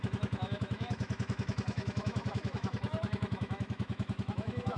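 Small motorboat engine running steadily at an even pace, a regular putt-putt of about a dozen beats a second.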